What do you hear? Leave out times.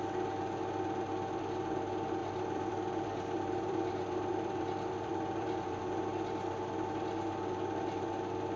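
Film projector running: a steady motor and fan whir with a constant hum and fixed whining tones, unchanging throughout.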